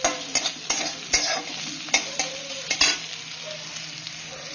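Metal spatula scraping and clacking against a metal kadhai as chopped garlic, ginger and green chillies are stirred, sizzling in hot oil. The stirring stops about three seconds in, leaving a steady sizzle.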